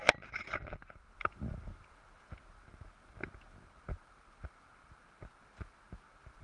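Clatter and knocks on the camera at the start, then dull low thumps about one or two a second against a steady faint city hum.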